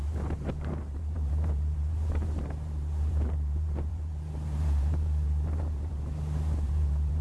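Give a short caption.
River cruise boat's engine droning low and steady, with water churning in the wake and wind gusting on the microphone.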